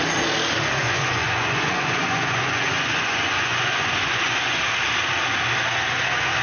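Motorcycle engines running and passing close by on a busy street, over a steady wash of traffic noise, slightly louder about half a second in.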